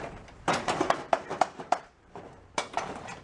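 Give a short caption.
Craftsman push mower rolling and sliding down an aluminium loading ramp from a pickup bed.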